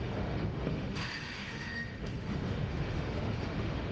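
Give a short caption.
Freight train boxcars rolling past close by, their steel wheels rumbling and clicking on the rails.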